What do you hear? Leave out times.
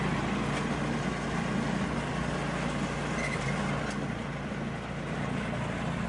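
Small gasoline engine of a John Deere two-stage snowblower, a pieced-together 'Franken blower' with a swapped-in engine, running steadily under load while the auger clears deep snow.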